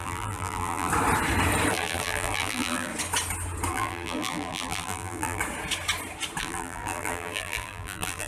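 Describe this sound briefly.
A GE U15C diesel locomotive hauling ex-JR 203 series cars passes close by. Its rumble builds as it approaches.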